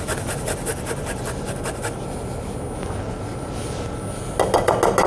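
Garlic clove grated on a microplane zester: a quick run of faint rasping strokes for about the first two seconds. Near the end comes a short series of sharp, louder clicks.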